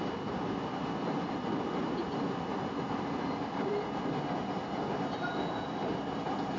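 New York City subway J train running on elevated track, heard from on board: a steady rumble of steel wheels on the rails with clatter as it crosses the switches.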